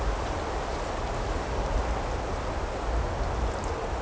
recorded on one of the paths in Morasko forest. Church bells coming form Suchy Las town, a truck climbing forest road made of concrete slabs, rumbling with its iron container, gusts of wind bring down a shower of branches and acorns. (roland r-07 internal mics)
Suchy Las, Poland